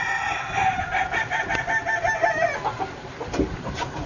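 Kokok Balenggek rooster crowing: one long crow of about three seconds that breaks into a quick run of stepped notes in its second half, the tiered crow the breed is kept for.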